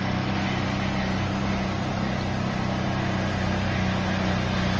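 An engine running steadily at an unchanging pitch: a low drone with a hiss above it.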